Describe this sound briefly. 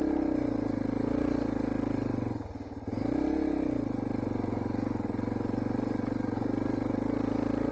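Yamaha TT-R230 dirt bike's single-cylinder four-stroke engine under way, pulling at steady throttle.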